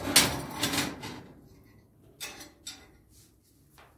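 Round cast-iron hob lid of a wood-burning kitchen stove slid back over the firebox opening with a lid-lifter hook, a loud metal-on-metal scrape lasting about a second, followed by two lighter knocks.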